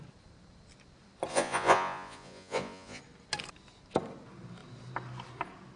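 Plastic clicking and tapping as a white PVC pipe ring is handled and fitted over a GoPro Hero 3's lens: a quick cluster of clicks about one and a half seconds in, then a few scattered single taps.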